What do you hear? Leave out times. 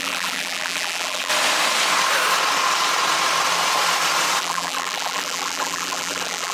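Road traffic passing.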